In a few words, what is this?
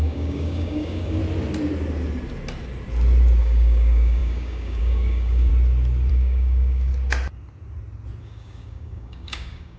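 rumble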